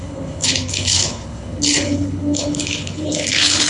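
Orange peel being torn off the fruit by hand in a series of short rips, the loudest near the end.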